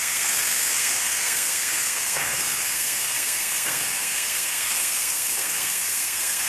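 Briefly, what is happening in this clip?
Steam locomotive letting off steam.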